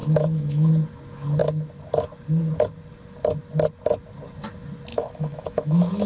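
Computer keyboard and mouse clicks, scattered and irregular, over a low background drone that glides up in pitch about five and a half seconds in and then holds steady.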